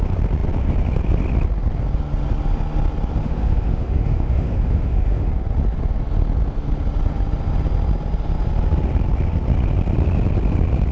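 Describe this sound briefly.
Yamaha Tracer 9 GT's 890 cc three-cylinder engine running on the move, its note rising and falling, with two brief dips, under heavy wind rush on the microphone.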